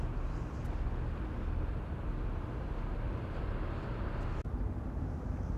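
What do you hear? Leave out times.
Steady low rumble of harbour ambience with a faint, even engine-like hum underneath.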